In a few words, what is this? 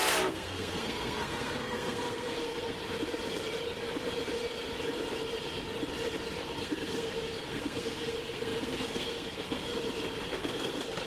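freight train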